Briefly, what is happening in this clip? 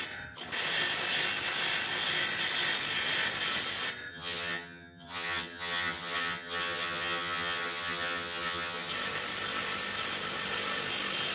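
Cordless impact driver running, spinning a bolt out of the rear suspension.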